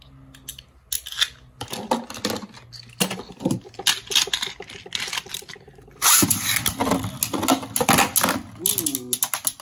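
A Beyblade spinning top turning in a plastic stadium, with faint, scattered clicks. About six seconds in, a second top enters, and there is a dense, loud clatter of plastic-and-metal tops clashing and rattling against each other and the stadium.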